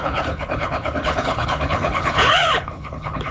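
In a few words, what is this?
dog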